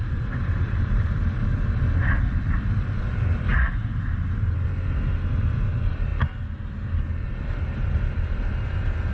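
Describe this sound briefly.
Honda CT125 Trail's single-cylinder four-stroke engine running as the bike rides along a sealed road, under a heavy low rumble of wind and road noise.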